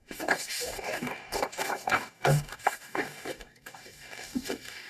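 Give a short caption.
Paper sheets rustling and sliding as a stack of insert pages is handled on a paper trimmer.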